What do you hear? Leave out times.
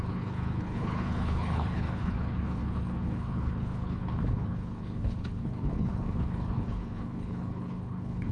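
A steady engine hum, even and unchanging, with scattered clicks and knocks over it.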